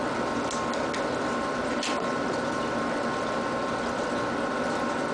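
Aquarium pump running with a steady hum and a couple of faint whining tones, with a few sharp clicks in the first two or three seconds, the loudest a little after two seconds in.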